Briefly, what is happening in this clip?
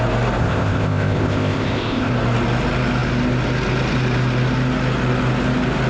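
Husqvarna YTA24V48 riding lawn tractor mowing: its 24 hp V-twin engine runs at a steady pitch under load, with the blades in the 48-inch deck whirring as they cut grass.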